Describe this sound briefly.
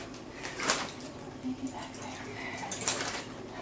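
Scattered sharp clinks and light knocks.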